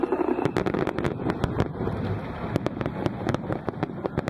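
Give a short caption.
Aerial fireworks bursting in quick succession.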